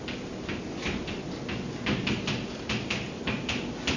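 Chalk tapping and scratching on a blackboard as it is written on: a quick, irregular series of short, sharp clicks.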